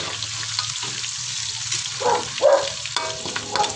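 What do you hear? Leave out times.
Pork pieces with garlic and onion sizzling in hot oil in a wok, stirred and scraped around the pan with a spatula: the sautéing stage for pancit. The sizzle is steady, broken by short scrapes of the spatula against the pan.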